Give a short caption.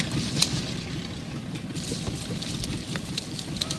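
Small farm tractor's engine running steadily at idle, a low even rumble, with a few light clicks over it.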